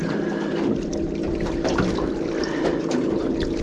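Wind buffeting the microphone over water noise on a small fishing boat, with a steady low hum and a few light knocks.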